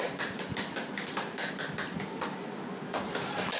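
Irregular light clicks and taps, several a second, of small objects knocking on the floor as a toddler picks them up, with a louder knock just before the end.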